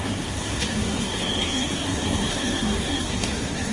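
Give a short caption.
Steady background hum and hiss of a shop interior, with a faint high whine held throughout and a few faint clicks.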